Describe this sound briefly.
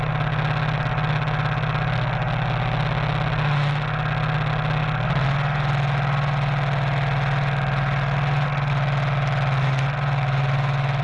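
Compact tractor engine running steadily while the tractor drives along a dirt track, heard close from the operator's position.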